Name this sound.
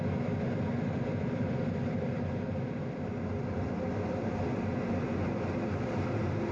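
train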